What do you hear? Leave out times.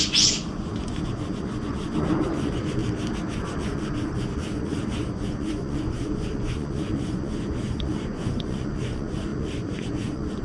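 Fingers rubbing and scratching a cat's fur right against the microphone.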